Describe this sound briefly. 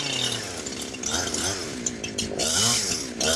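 Chainsaw cutting at full throttle in a plunge and back cut, its pitch dipping and recovering several times as the chain loads up in the wood.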